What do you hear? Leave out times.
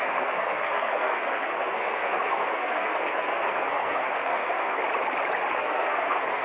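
Shallow rocky stream rushing and splashing over stones in small cascades: a steady, even rush of water with a few brief brighter splashes.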